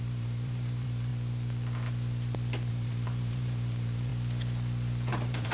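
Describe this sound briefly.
Steady electrical hum and hiss of an old film soundtrack.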